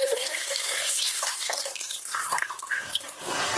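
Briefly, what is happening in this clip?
Metal utensil and lid clatter on a stainless steel pressure cooker.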